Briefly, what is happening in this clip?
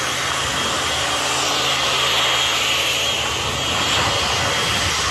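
Steady rushing engine noise of passing traffic.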